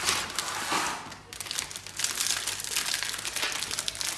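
Crinkling of the plastic wrapping around a microwave popcorn bag as it is taken out of its cardboard box and handled, an irregular crackle.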